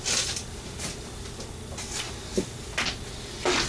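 A handful of faint, scattered knocks and rustles from a person moving about out of view.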